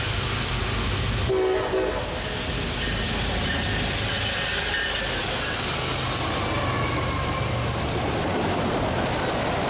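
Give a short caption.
CSX ST70AH (SD70ACe-T4) diesel locomotive approaching and passing.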